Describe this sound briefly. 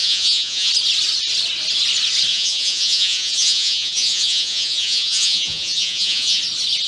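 House sparrows chirping, a steady unbroken chatter of short chirps.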